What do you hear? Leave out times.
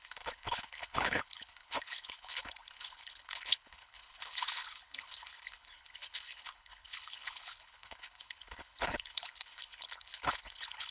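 Shallow muddy water splashing and trickling in short, scattered bursts as fish are grabbed by hand and flap in a drying pool.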